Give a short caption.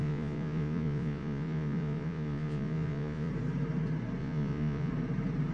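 Iwata gravity-feed airbrush spraying thinned paint.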